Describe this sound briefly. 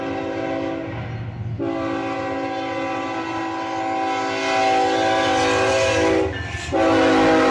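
Horn of a Kansas City Southern de México GE ES44AC diesel locomotive, a chord of several notes.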